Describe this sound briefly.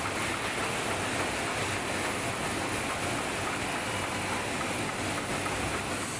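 Automatic 08B roller-chain production line running: steel chain clattering over sprockets and guide rollers between the machines, a dense, steady metallic rattle.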